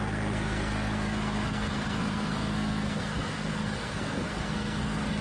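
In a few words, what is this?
car engine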